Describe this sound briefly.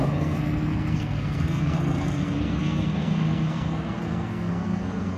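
Standard saloon race cars racing on a dirt speedway, their engines repeatedly rising and falling in pitch as they accelerate and ease off, with more than one engine heard at once as cars pass.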